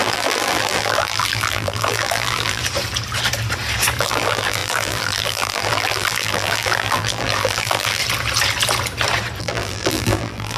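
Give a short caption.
Rubber-gloved hands washing a kitchen knife with a sponge in a soapy stainless-steel sink.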